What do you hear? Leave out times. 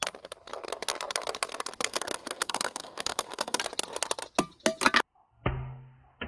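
Hollow plastic Monster Balls (toy Poké Balls) clattering and rolling in a split-bamboo half-pipe marble run.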